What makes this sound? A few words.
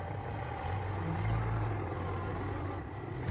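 wheel loader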